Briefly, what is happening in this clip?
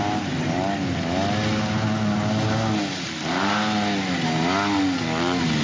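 Off-road vehicle engines revving, the pitch rising and falling over and over.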